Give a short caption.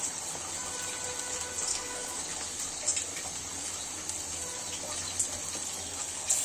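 Piaju (lentil fritters) deep-frying in hot oil in a karahi.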